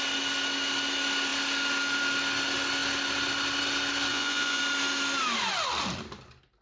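Countertop blender motor running steadily at one pitch, its blade churning water and chopped-up in-ear earphones. About five seconds in it is switched off and its pitch falls as it spins down to a stop.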